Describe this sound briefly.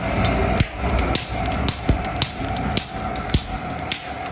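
Hand-forging.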